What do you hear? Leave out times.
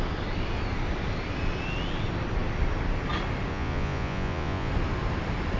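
Pilot boat's engine running at slow harbour speed, a steady low rumble.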